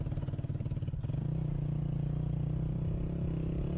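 Small motorcycle engine running, pulsing for about the first second, then its pitch steps up and holds steady as it picks up speed.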